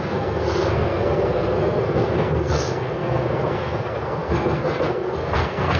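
A 71-605A (KTM-5) tram running, heard from inside the car: a steady rumble of wheels on the rails with a motor hum, and a few clacks over rail joints near the end.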